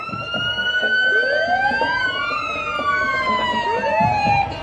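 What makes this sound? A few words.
siren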